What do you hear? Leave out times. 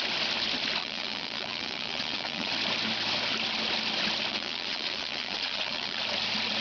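Small creek waterfall: water pouring steadily over a rock and splashing.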